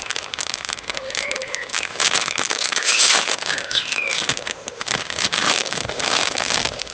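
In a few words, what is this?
plastic wrapper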